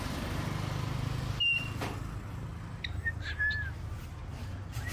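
Cockatiel whistling: one short, sharp high whistle about one and a half seconds in, then a few quick chirps and a drawn-out whistled note that dips at its end around three seconds in. A low steady hum runs underneath.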